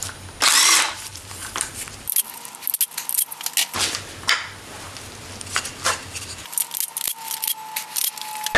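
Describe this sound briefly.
Hand tools clinking and clicking against a BMW M54 engine as its thermostat housing and water pump are unbolted.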